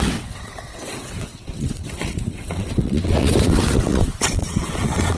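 Handling noise: jacket fabric rubbing and brushing over the phone's microphone as it is moved, with low, irregular rumbling that swells near the start and again about three and a half seconds in.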